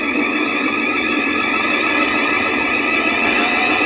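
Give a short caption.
Class 395 Javelin electric train moving along the platform, its traction equipment giving a steady high-pitched electric whine made of several held tones.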